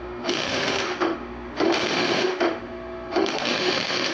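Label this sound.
welder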